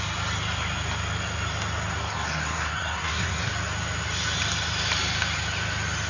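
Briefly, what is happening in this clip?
Steady, high-pitched insect drone outdoors, one unbroken tone, over a steady low rumble.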